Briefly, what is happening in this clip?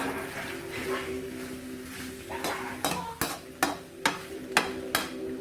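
A large metal spoon stirring penne and vegetables in a wok.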